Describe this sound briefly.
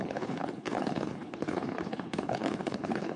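Aerial fireworks going off in rapid, dense volleys of bangs and crackle.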